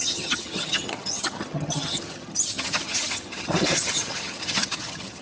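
Baby macaque screaming in distress, a run of short high-pitched squeals, as a bigger macaque pins it down and bites it. The cries fade near the end.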